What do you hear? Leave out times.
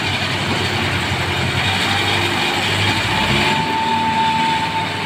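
Mahindra Arjun tractor's diesel engine running under a heavy load, pulling trailers piled with sugarcane. Its pitch rises and falls a few times over a steady high whine.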